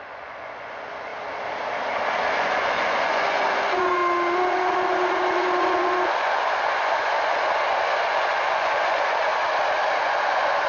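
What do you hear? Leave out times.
Passenger train of Intercity coaches passing at speed.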